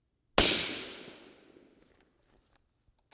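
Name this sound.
rifle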